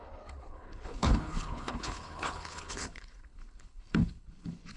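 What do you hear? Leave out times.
A small electric motor whining.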